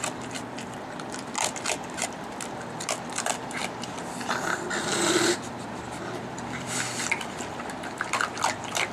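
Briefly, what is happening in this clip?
Raccoon crunching dry kibble, with irregular sharp crunches and clicks of chewing throughout.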